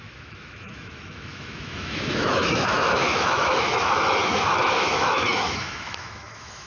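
Passenger train passing at speed, its wheels rushing and rumbling on the rails. The noise builds over about two seconds, stays loud for about three, then falls away quickly as the last car goes by.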